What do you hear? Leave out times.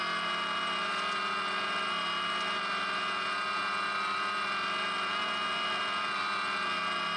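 DJI Phantom quadcopter's electric motors and propellers whining steadily, heard close up from the camera carried on the drone. The pitch drifts slightly up and down as the motors change speed in flight.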